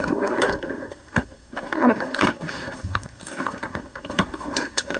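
Fingernails picking and scratching at a perforated cardboard door of a Kinder Mix advent calendar: scattered small clicks and scrapes of cardboard, with one sharper snap a little past halfway as the door is worked loose.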